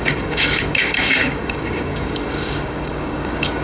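A steel spoon and a ceramic plate clinking and clattering as the plate is handled: a quick cluster of sharp clinks in the first second and a half, loudest about a second in. A steady low hum runs underneath.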